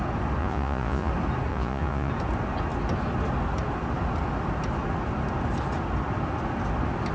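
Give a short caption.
Steady, even rumble of a vehicle in motion, with a few faint ticks.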